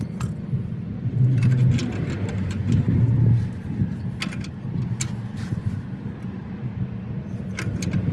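Irregular metallic clicks and clinks of a ratchet and oxygen-sensor socket being fitted onto a new O2 sensor and turned in the exhaust pipe, over a steady low hum.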